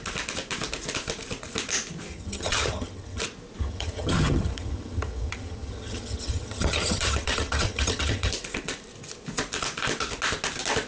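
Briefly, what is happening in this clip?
Tarot cards being shuffled by hand: two spells of quick, papery clicking and flicking.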